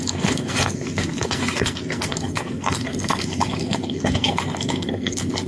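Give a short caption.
A dog licking a plastic food tub clean: a dense, irregular run of wet tongue smacks and clicks against the plastic, over a steady low hum.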